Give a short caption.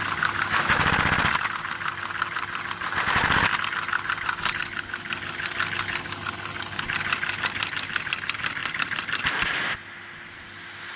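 LEGO butterfly engine running on gas: a fast clatter with hissing exhaust.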